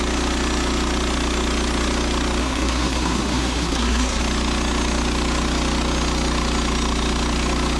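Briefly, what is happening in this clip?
Portable band sawmill's gas engine running steadily under a constant load, with the hiss of the band blade going through red oak.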